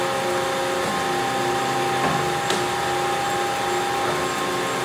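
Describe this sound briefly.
Hyd-Mech S20A automatic bandsaw running, a steady motor hum with several held tones as the saw head lowers.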